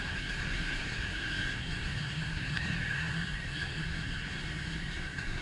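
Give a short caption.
Orcal Astor 125 motorcycle's single-cylinder engine running under way, its pitch rising and falling in steps.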